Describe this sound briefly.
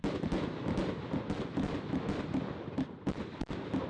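Celtic Fireworks 'Shimmer & Shine' multi-shot firework cake firing: a rapid run of shots launching from its tubes and bursting, with crackle after the bursts.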